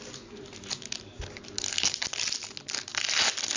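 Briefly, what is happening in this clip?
Foil wrappers of Upper Deck hockey card packs being torn open and crinkled by hand, in irregular bursts of crackling with short quieter gaps between.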